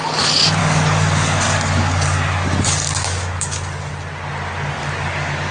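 Footsteps crunching through dry leaf litter and brush while walking in woods, with a few sharp twig snaps about three seconds in. A steady low hum runs underneath.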